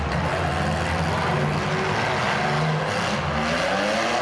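Several demolition derby cars' engines running together, loud and steady. About three seconds in, one engine revs up with a rising pitch.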